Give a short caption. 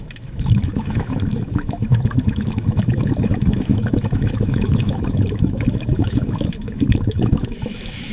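A diver's breathing heard underwater.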